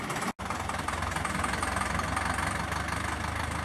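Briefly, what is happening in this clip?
Small narrow-gauge diesel locomotive engines running and idling, split into several short clips with sudden cuts.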